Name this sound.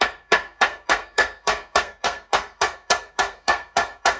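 hammer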